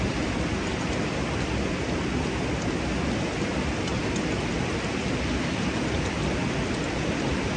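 Steady rush of running water from a small cascade in a hot-spring stream.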